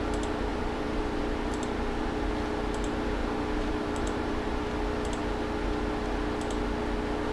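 Computer mouse clicking, about six clicks a second or so apart, over a steady low electrical hum.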